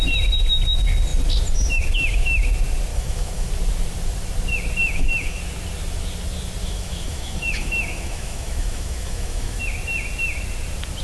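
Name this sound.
turkey gobble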